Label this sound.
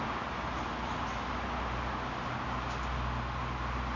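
cat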